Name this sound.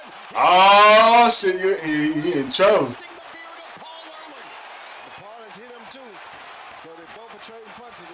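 man's voice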